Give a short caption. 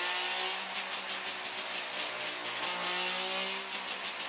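DKW 1000cc three-cylinder two-stroke race engine running on a dynamometer. Its speed dips and picks up again several times, with a rapid crackle over long stretches.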